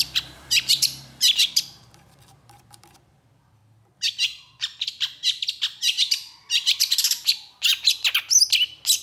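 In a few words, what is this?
shrike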